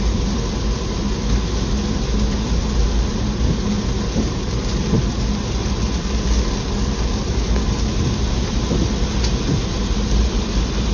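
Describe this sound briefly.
Car driving in the rain: a steady low rumble of tyres and engine under an even hiss of rain.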